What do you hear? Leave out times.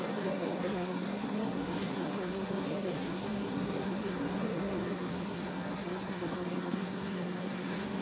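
A steady low mechanical hum, as of an engine running at a constant speed, with a few faint ticks over it.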